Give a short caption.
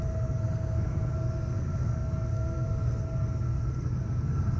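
Steady cabin noise of a Boeing 777-236ER airliner on descent, heard from a window seat over the wing: a deep rumble of engines and airflow with a steady whine on top.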